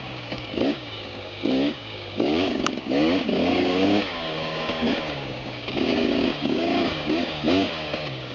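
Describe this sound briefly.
Dirt bike engine revving hard and easing off over and over as the rider works the throttle through the trail turns.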